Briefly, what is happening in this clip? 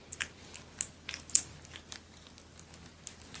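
Plastic shrink wrap being peeled and torn off a tool's packaging.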